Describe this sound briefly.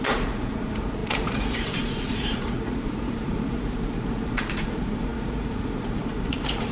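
Plastic covers and parts inside a Xerox WorkCentre copier being unlatched and pulled out by hand.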